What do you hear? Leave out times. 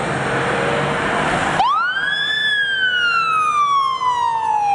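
A 2019 E-One pumper fire engine's diesel runs as it pulls out.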